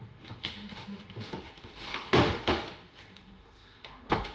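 Wooden packaging crate being handled and taken apart by hand: a run of clicks and scrapes, loudest in a scraping rush a little past halfway, then one sharp knock near the end.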